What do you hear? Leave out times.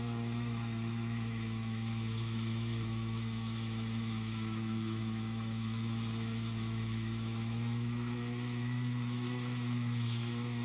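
Yamaha WaveBlaster 701 jetski's two-stroke twin engine running hard under way.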